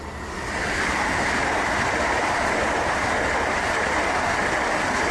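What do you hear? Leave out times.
Two ICE high-speed electric trains passing one after the other. The first gives a rapid, irregular clatter of wheels over rail joints and points.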